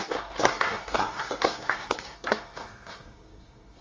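Audience clapping after a talk, the separate claps easy to pick out, thinning out and stopping about three seconds in.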